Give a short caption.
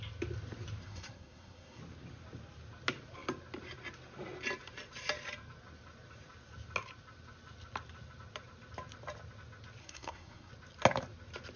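Scattered light clicks and taps of a kitchen utensil working against a bowl while fish and onions are mixed.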